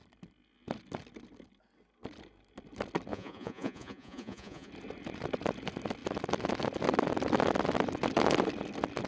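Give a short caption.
Mountain bike riding fast down a dirt trail, heard from a camera mounted on the bike or rider: a steady rush of tyre and wind noise with frequent rattling knocks as the bike goes over bumps.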